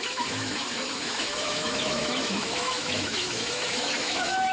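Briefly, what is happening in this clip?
Farmyard ambience with chickens calling and a few scattered knocks.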